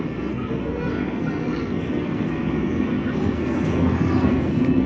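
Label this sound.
rumble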